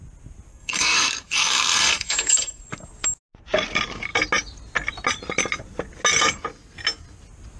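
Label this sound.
impact wrench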